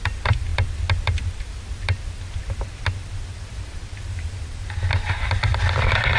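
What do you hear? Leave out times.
Wind rumbling on the microphone under scattered light clicks and knocks from a fishing kayak and its gear.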